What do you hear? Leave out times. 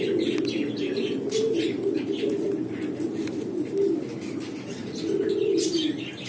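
Lahore pigeons cooing steadily, with a rolling, wavering coo throughout, broken by short sharp wing flaps and claps several times.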